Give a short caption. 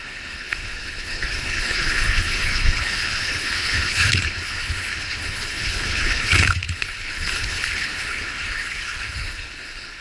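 Roaring whitewater of a flooded creek rushing and breaking around a whitewater kayak, with paddle strokes and water splashing. A few sharp knocks stand out.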